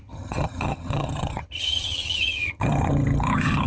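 A performer's comic, exaggerated snoring for the sleeping hare: a breathy snore, then a wavering high whistle about halfway through, then a loud low rattling snore near the end.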